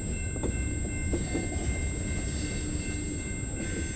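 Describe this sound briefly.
Freight train of tank cars and covered hopper cars rolling past: a steady rumble of wheels on the rails.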